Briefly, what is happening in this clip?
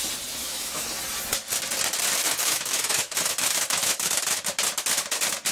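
Dancing Red Devil firework fountains burning.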